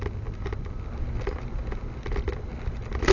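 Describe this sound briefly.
Low wind rumble on the microphone with irregular crackling clicks and rattles throughout, from a camera moving along a paved trail.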